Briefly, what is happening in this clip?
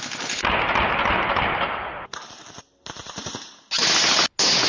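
Airsoft guns firing, with sharp shots in several short runs that cut off abruptly.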